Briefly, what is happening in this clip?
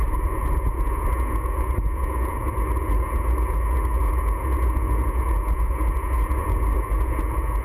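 Motorcycle riding at road speed: loud, steady wind rumble buffeting the handlebar-mounted camera's microphone, over a steady drone of engine and road noise.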